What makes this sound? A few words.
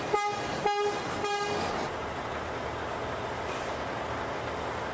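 truck horn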